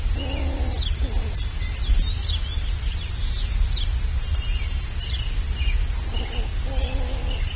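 Outdoor feeder-camera audio: small birds chirping and calling in many short, quick notes, over a steady low rumble. Two brief lower, stacked calls come through about half a second in and again about a second before the end.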